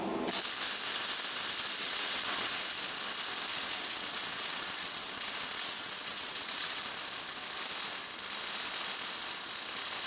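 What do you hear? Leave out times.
MIG welder laying a continuous weld bead, running a steel reinforcement bracket onto a steel axle casing.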